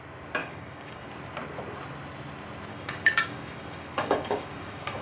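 A metal spoon scraping and knocking against a stainless-steel kadai while spinach saag is ladled out into a glass bowl, with scattered clinks; one clink, about three seconds in, rings out sharply.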